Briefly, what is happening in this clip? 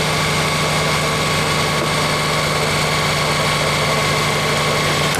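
Honda Goldwing motorcycle engine idling steadily.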